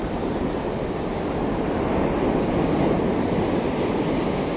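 Ocean surf washing onto the beach, mixed with wind on the microphone: a steady rush that swells a little midway.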